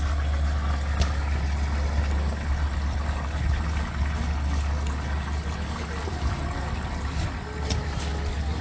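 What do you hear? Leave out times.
Samsung ecobubble 8 kg front-loading washing machine filling with water, the water rushing through the detergent drawer into the drum over a steady low hum from the machine.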